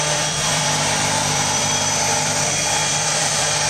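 CNC router spindle running steadily and cutting a groove into the sheet, a constant high whine over a rough grinding noise.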